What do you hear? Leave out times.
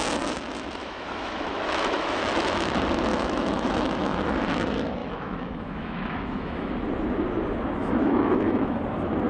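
Jet noise from an F/A-18 fighter's twin engines during low display passes.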